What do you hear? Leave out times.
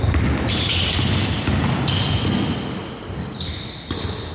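Basketball game on a hardwood gym floor: the ball bouncing, players' feet thudding as they run, and sneakers squeaking in short high chirps, echoing in a large hall.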